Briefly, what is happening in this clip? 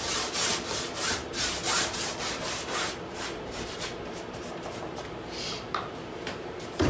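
Paintbrush scrubbing paint onto a stretched canvas.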